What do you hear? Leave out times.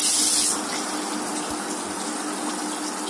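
Fish pieces frying in hot oil in a kadhai: a steady sizzle.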